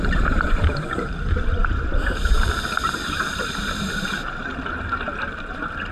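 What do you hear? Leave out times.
Underwater ambience recorded by a scuba diver.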